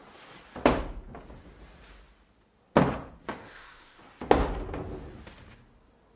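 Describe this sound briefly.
Large cardboard display boards being handled: four sharp thuds, each fading off.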